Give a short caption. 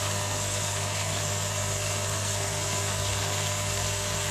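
Pump running steadily, refilling a koi pond upflow filter tube.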